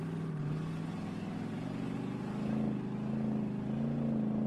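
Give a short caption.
Car engine running hard during an ice race on a frozen lake, its pitch rising and falling with the throttle.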